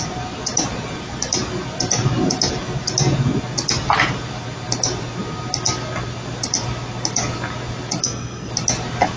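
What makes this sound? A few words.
computer clicks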